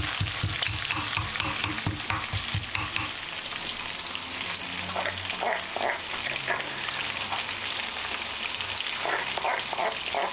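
Chicken wings sizzling as they fry in a nonstick frying pan, stirred with a spatula. A few short clatters of kitchen things come around the middle and again near the end.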